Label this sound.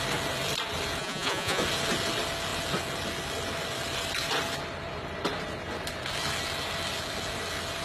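arc welding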